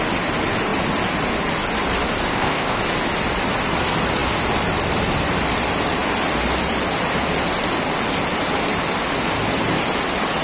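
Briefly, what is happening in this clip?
Heavy rain pouring down steadily, a dense, even hiss of drops falling on wet ground and foliage.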